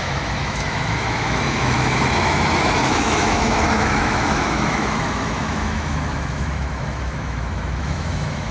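Audi A6 4.2's V8 engine and loud exhaust as the car drives past, growing to its loudest about two and a half to three and a half seconds in, then fading as it pulls away.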